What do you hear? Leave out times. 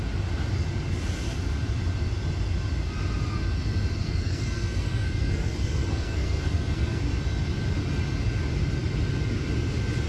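BNSF diesel freight locomotives sounding their air horn for the grade crossing.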